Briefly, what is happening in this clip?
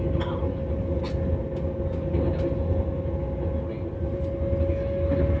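Running sound inside a Guangshen Railway CRH1A electric multiple unit. A single traction-motor whine climbs slowly in pitch as the train gathers speed, over a steady low rumble of wheels on track.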